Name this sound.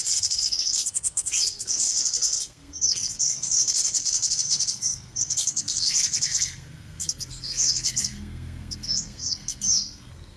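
bird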